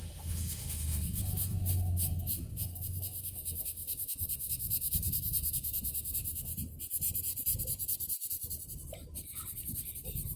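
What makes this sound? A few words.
marker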